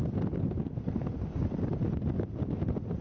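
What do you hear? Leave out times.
Strong wind buffeting the microphone on a sailing ship's deck: a loud, unsteady low rumble with no let-up.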